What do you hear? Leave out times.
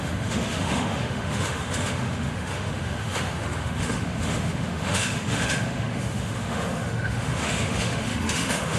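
Bulkhead flatcars loaded with steel slabs rolling past in a CSX freight train: a steady loud rumble of steel wheels on rail, with irregular clicking as the wheels cross rail joints.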